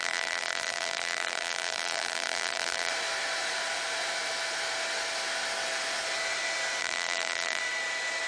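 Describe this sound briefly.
Hair dryer running steadily: an even rush of blowing air with a thin steady whine in it, heating a motorcycle's vinyl sticker to loosen it for peeling.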